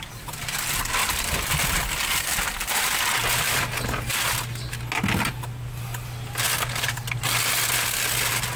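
Plastic bag crinkling and rustling in irregular bursts as it is handled and opened.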